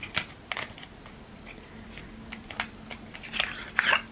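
Long acrylic nails clicking and tapping against a small squeeze tube of liquid blush as it is opened and handled: a scatter of small sharp clicks, then a louder crinkly handling rustle about three and a half to four seconds in.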